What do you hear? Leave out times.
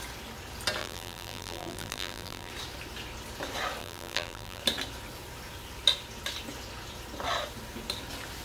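Long metal ladle stirring spaghetti sauce in an aluminium wok, with scattered clinks and scrapes of metal on the pan over a faint sizzle of the simmering sauce.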